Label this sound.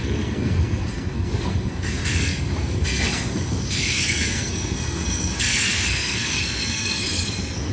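freight train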